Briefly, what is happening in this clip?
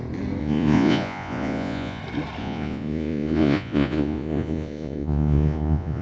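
Off-road enduro motorcycles riding past on a dirt track, their engines revving up and dropping back over and over, with a few sharp cracks.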